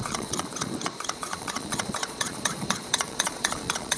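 A spoon stirring a dry mix of ground peppers and salt in a small bowl: quick, irregular ticking and scraping of the spoon against the bowl, several strokes a second.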